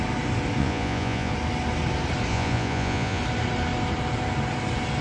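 Steady road-traffic noise from cars driving around a roundabout on rain-wet roads, with a faint steady hum underneath.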